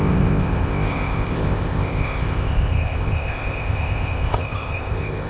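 Steady, loud low rumble of a car ferry's enclosed vehicle deck, from the ship's engines and ventilation machinery, with a thin high whine above it. A single sharp click comes about four and a half seconds in.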